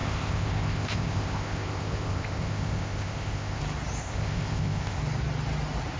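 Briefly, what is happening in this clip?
Steady low rumble of motor-vehicle engines, like nearby road traffic.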